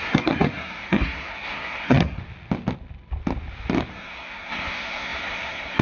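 Aerial fireworks bursting: a string of sharp bangs, some in quick clusters, over a continuous crackling hiss from the shells. The loudest bang comes about one and a half seconds in.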